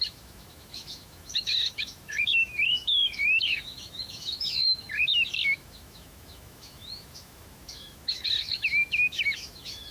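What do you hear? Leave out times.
Oriental magpie-robin singing: a long, varied run of quick whistles and chirps in short phrases, with a couple of brief pauses.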